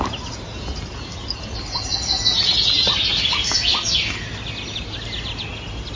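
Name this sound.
duckling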